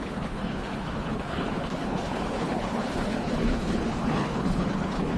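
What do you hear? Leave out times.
City street traffic noise, a steady hum of passing and running cars.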